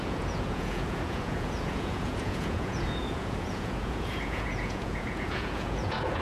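Steady background hiss with a few faint bird chirps; about five and a half seconds in, metal parts of the coil-spring strut and shop-crane attachment clink and rattle as they are handled.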